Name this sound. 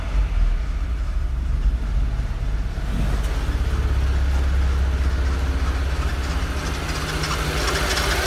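car engine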